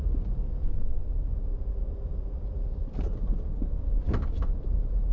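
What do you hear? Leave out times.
Steady low road and engine rumble inside a moving Toyota Corolla Altis on a rough rural lane.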